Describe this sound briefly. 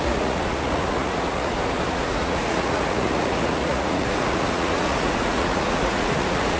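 Rough ocean surf breaking on the beach and against the wooden pier's pilings: a continuous wash of crashing waves.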